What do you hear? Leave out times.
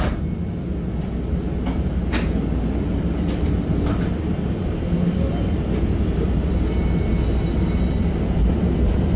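Pittsburgh Red Line light-rail car running, heard from inside: a steady low rumble.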